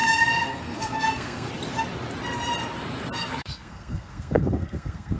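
A shopping cart rolling through a store, with a steady hum of noise and several short high-pitched squeaks. About three and a half seconds in, this gives way to wind gusting on the microphone.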